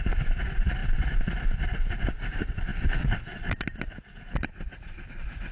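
Rumbling and rubbing handling noise from a GoPro strapped to a moving poodle's back, with fur and strap brushing against the camera. There are a few sharp knocks around three and a half and four and a half seconds in.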